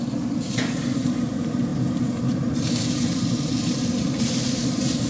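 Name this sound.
sizzling meat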